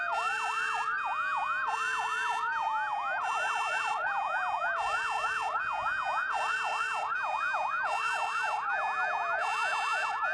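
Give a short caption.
Sirens of several fire engines sounding at once. Fast yelping sweeps and slower rising-and-falling wails overlap, over a regularly repeating two-tone pattern.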